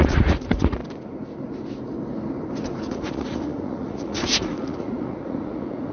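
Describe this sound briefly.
A hand handling the camera close to the microphone.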